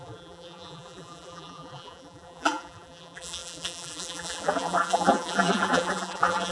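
A sharp click a little before the halfway point, then water starts pouring and splashing, quickly growing louder.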